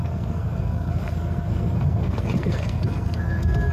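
A boat motor idling with a steady low hum, under faint rustling and handling noises as paper towels and a salmon are worked on a fish-cleaning table.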